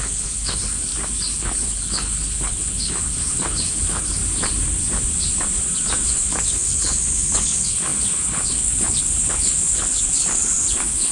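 A steady, high-pitched drone of cicadas in the trees, with the walker's footsteps on the paved lane ticking along at about two steps a second.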